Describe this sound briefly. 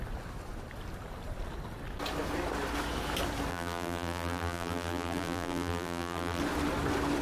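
Boat engine rumbling low on the water, with wind on the microphone.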